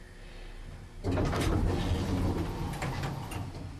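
Elevator car's automatic sliding door opening on arrival: a rumbling slide starting about a second in and running a few seconds, ending with a knock near the end.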